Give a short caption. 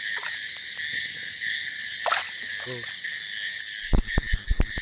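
Night chorus of frogs and crickets over flooded grassland after rain, a steady high trilling, with a few closer frog croaks.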